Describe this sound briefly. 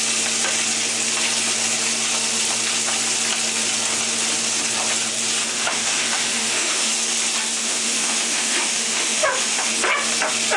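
Cold, hard cooked rice frying in oil in a frying pan, sizzling steadily while a spatula scrapes and taps against the pan to break the clumps apart.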